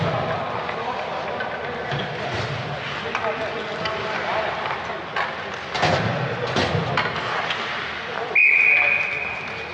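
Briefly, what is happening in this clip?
Ice hockey game sounds: sharp knocks of sticks and puck on ice and boards, skates, and players' voices calling out.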